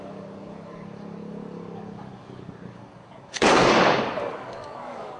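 Fast-draw single-action revolvers fired by two shooters almost at once, heard as one loud sharp report about two-thirds of the way in that fades over about a second.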